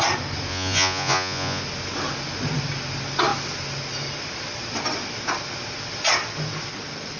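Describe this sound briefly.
Aluminium scaffold tower tubes and braces knocking and clicking against the frame as they are handled and hooked into place. About ten irregular sharp knocks over a steady hiss.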